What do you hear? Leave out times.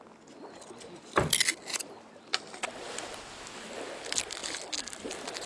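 Small pieces of firewood being handled, broken by hand and set on a small metal fire grill: scattered wooden knocks and clacks over rustling.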